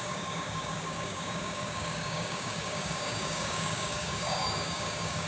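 HIKO 858D hot air rework station running, its handle fan blowing a steady rush of air with a thin steady whine.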